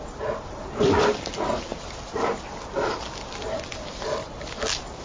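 Grizzly bear breathing and snuffling in short, soft sounds about twice a second, with a few sharper, louder sounds among them.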